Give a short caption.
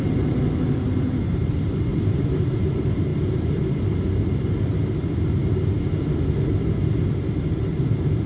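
Steady low rumble of jet engines and airflow heard inside the cabin of a Boeing 777-200 airliner descending on approach.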